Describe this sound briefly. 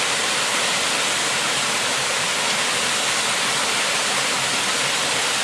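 Waterfall spilling in thin sheets over a layered rock ledge and splashing onto the rocks below.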